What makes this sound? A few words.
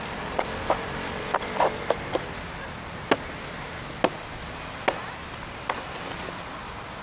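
tool strikes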